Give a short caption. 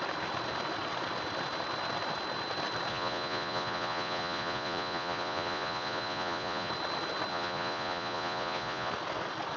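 Tubewell water gushing steadily from the outlet pipe into a concrete tank, a continuous rushing, with a thin high whine.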